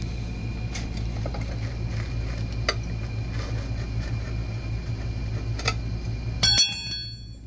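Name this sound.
machine hum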